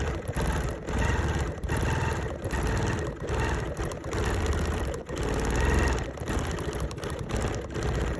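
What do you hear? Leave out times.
Sewing machine stitching through the layers of a quilt, running continuously.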